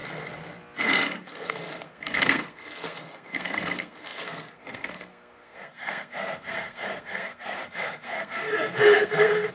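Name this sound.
handsaw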